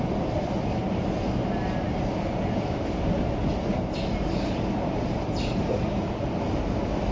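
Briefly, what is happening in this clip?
Cabin noise of an SMRT C751B metro train running between stations: a steady low rumble.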